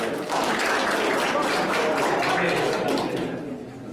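Audience applauding: many hands clapping at once, starting abruptly and dying away near the end.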